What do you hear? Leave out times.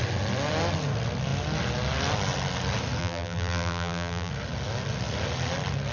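Several demolition-derby compact cars with engines revving hard and rising and falling in pitch as they push and ram one another, with repeated sharp crunches of metal hitting metal scattered throughout.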